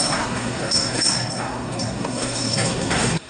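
A German Shorthaired Pointer whimpering, with thin high whines and a few short louder cries, until the sound cuts off suddenly about three seconds in.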